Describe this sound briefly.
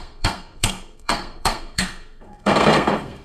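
Cordless impact wrench on a long extension hammering at rusted exhaust manifold bolts.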